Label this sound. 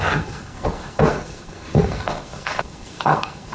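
tool handling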